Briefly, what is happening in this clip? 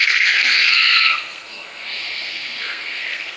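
Recorded vulture calls played back from a small handheld sound player.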